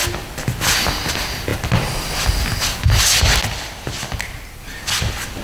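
Sneakers stepping and shuffling on a sports-hall floor as two people close in and grapple, with scattered scuffs and knocks. A heavier thump with a burst of rustling comes about two and a half seconds in.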